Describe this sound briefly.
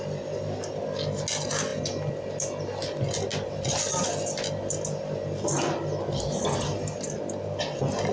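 A ladle scraping and knocking against the side of a bowl as it stirs mashed yam with chopped vegetables, in irregular strokes, over a faint steady hum.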